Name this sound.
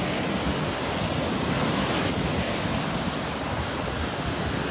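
ocean surf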